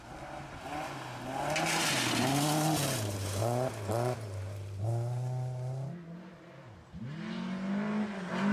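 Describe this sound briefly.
Volvo saloon rally cars driven hard on a gravel stage, one after another, the engines revving high and dropping through gear changes and throttle lifts as each car passes. The passes are separate clips, each ending abruptly.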